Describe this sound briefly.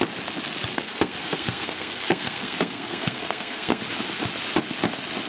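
Fireworks going off in a rapid barrage.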